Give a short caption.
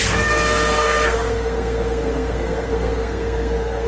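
Steady hum with a constant tone inside a Metro-North M7 railcar's restroom.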